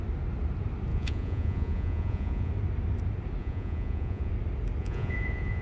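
Steady low background rumble, with a sharp click about a second in as a flip car key's spring-loaded blade snaps out. A few faint clicks follow, and a steady high beep starts about five seconds in.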